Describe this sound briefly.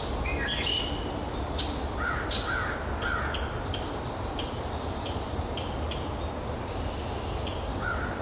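Woodland birds chirping and calling.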